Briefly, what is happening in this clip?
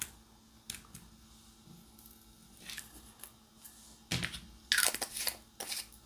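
Light handling of diamond-painting materials.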